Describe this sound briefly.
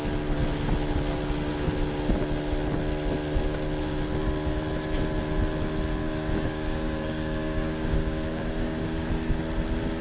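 Polini-tuned small two-stroke engine running under way.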